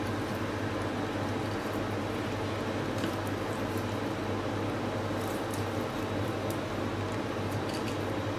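A boning knife cutting through raw chicken leg meat and scraping along the bone, with a few faint small clicks and wet squishes, over a steady mechanical hum that is the loudest thing throughout.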